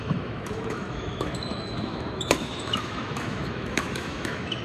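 Badminton doubles rally: several sharp racket strikes on the shuttlecock, the loudest about two and a half seconds in, with short squeaks of court shoes on the wooden floor, in a large sports hall.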